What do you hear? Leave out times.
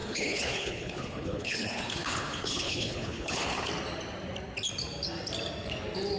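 Badminton doubles rally: rackets hitting the shuttlecock in quick, irregular strikes, with players' footfalls on the court, echoing in a large sports hall.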